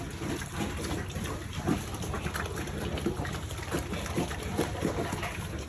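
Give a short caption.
Pigs and piglets eating wet feed at a trough: irregular wet chomping, smacking and slurping throughout.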